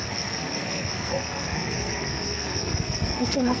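Steady, high-pitched chorus of insects droning without a break. A voice starts to speak near the end.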